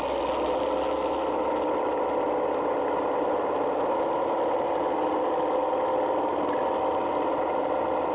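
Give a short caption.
Yamaha Midnight Star 1900's air-cooled V-twin engine running steadily under way, mixed with wind and road noise.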